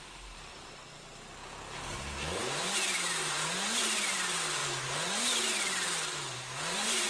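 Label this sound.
car engine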